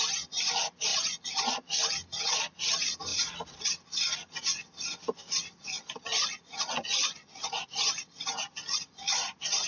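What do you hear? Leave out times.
Golok machete blade being stroked back and forth over the red, finer-grit side of a two-grit whetstone.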